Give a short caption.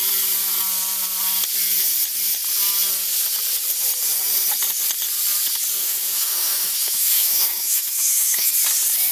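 Corded electric drill spinning a wire wheel brush against the old jigsaw's metal: a steady motor whine under a harsh scratching hiss, the pitch sagging as it is pressed harder.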